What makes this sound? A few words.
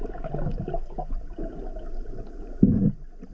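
underwater water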